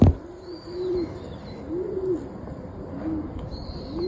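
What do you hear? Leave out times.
A dove cooing.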